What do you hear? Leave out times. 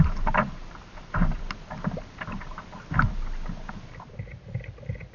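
Choppy lake water slapping and sloshing against a fishing kayak's hull, with irregular hollow thumps and knocks and a low rumble.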